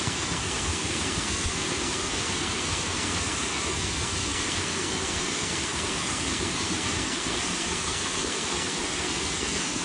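Steady outdoor background noise: a low, fluctuating wind rumble on the microphone under an even hiss.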